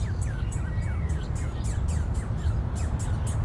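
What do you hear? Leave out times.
Outdoor nature ambience with birds chirping over a steady high hiss and a low rumble.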